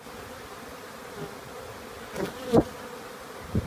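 Honey bees buzzing in flight around a yard of hives: a steady hum, with a few brief, louder buzzes as bees pass close. The loudest comes about three quarters of the way through.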